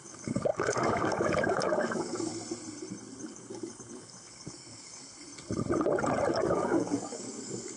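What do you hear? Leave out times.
Scuba diver's regulator exhaling, heard underwater.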